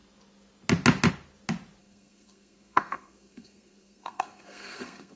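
A spoon knocking against a plastic bowl and tub as soft butter is scooped out: a quick cluster of dull thunks about half a second in, single knocks after that, and a short soft rasp near the end.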